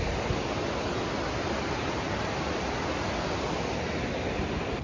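A river in flood after days of heavy rain, running high bank to bank and roaring steadily. The noise drops away abruptly near the end.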